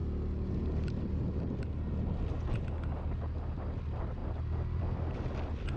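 Scooter engine running under wind rush on the microphone, with scattered clicks and rattles as the bike rides over a rutted dirt track.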